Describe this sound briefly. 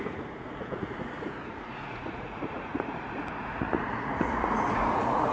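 Scattered firecracker pops and a few sharper bangs going off.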